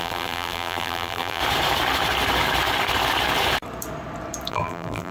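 Yukgaejang (spicy beef-bone soup) at a rolling boil, a dense steady bubbling that cuts off suddenly about three and a half seconds in. Then a ladle clinks a few times against the pot and bowl as the soup is scooped out.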